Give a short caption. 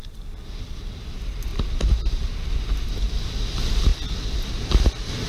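Wind noise buffeting the on-board camera's microphone and the rumble of a mountain bike rolling fast down a dirt trail.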